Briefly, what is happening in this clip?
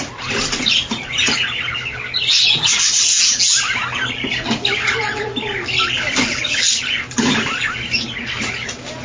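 Plastic wrapping crinkling and packing tape being peeled off a new Epson L1300 printer: many short, irregular crackles over a steady low hum.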